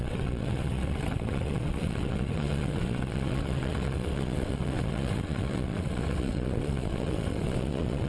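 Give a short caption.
Motorcycle cruising at road speed, heard from a bike-mounted camera: a steady engine drone under heavy wind rush on the microphone.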